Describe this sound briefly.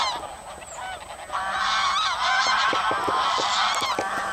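A large flock of greylag geese calling in flight: a dense, continuous clamour of many overlapping honks.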